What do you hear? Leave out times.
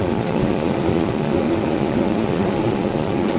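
Tram running on its rails, heard from on board: a steady rumble and hum from the motors and wheels, with scattered light clicks.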